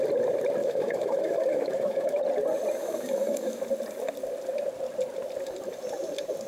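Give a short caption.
Muffled underwater noise heard through a camera housing on a scuba dive: a steady, churning water sound.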